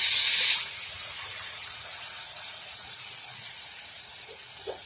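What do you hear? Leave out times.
Wet ground mustard paste sizzling as it hits hot oil and spices in a kadhai.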